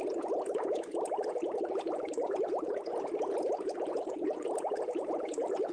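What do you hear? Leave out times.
Aquarium air bubbles bubbling in the water, a dense, steady stream of small bubbling sounds.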